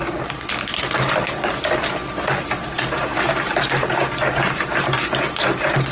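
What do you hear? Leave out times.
Metal wire whisk stirring gelatin powder into hot water in a plastic bowl: steady swishing of the liquid with many quick, irregular clicks of the wires against the bowl.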